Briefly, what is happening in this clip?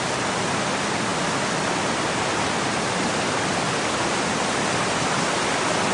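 Shallow woodland creek rushing over rocks.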